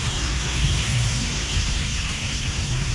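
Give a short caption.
Compressed-air paint spray gun hissing steadily as it sprays primer onto a car body, the hiss easing slightly a few times.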